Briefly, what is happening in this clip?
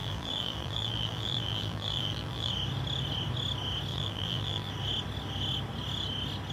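Crickets chirping in a steady run of short, high pulses over a low steady hum.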